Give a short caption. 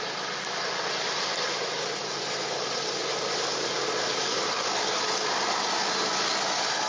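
Approaching Canadian Pacific GE diesel-electric freight locomotives hauling a grain train.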